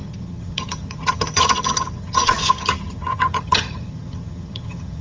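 Steel rocker clamp and hold-down hardware clinking and clattering against the milling machine's steel table as the clamp is set against the workpiece: a quick run of sharp metallic knocks with a slight ring, from about a second in to just before four seconds, loudest midway.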